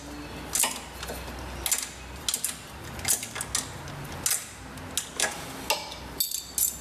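Irregular metallic clicks and taps of a spanner working the water pump's mounting bolt on a go-kart, as the bolt is tightened to lock the pump in place and hold tension on its drive belts.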